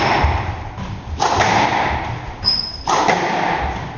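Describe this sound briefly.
Squash rally.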